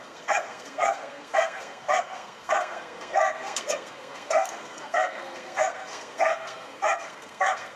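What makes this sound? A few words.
dog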